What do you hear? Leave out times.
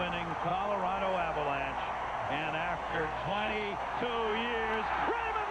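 Television hockey play-by-play commentator talking over a cheering arena crowd during a Stanley Cup celebration, heard at a low level as playback from the clip being watched.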